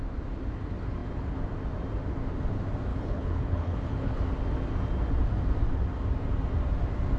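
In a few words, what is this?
wind noise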